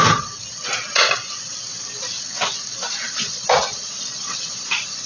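A wooden spoon knocked against a stainless-steel pot: a loud clack just after the start, a second sharp knock about a second later, then a few lighter knocks. Under it runs a faint steady sizzle of lamb cubes browning in the pot.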